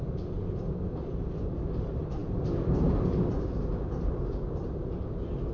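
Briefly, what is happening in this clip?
Inside a SEPTA Regional Rail commuter car running along the line: a steady low rumble of wheels on rail and running gear.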